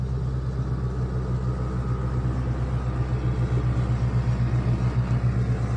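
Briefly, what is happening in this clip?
Tractor engine running steadily under way, heard from inside the cab.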